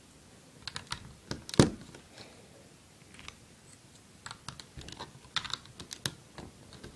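Plastic Lego bricks clicking and tapping as pieces are handled and pressed on, in scattered irregular clicks with the loudest about one and a half seconds in.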